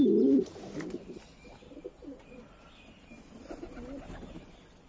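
Domestic pigeons cooing: a loud, wavering coo in the first half-second, then fainter coos about four seconds in.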